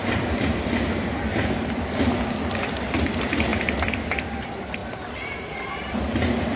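Large crowd of baseball fans chanting together with the cheering squad's noisemakers, a dense and continuous din that dips briefly past the middle and swells again near the end, echoing under a stadium dome.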